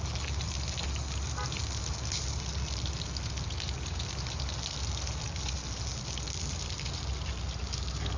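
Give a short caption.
Fish sizzling in a pan over a small wood fire, a steady crackling hiss with scattered sharp pops, over a steady low rumble.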